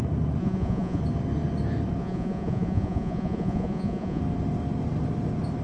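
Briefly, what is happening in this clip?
The Cummins ISL9 inline-six diesel of a 2009 NABI 416.15 transit bus, heard from inside the bus, running steadily with a deep drone.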